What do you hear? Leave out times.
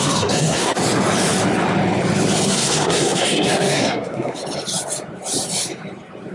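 A bare hand rubbing across the wooden apron of a refinished table.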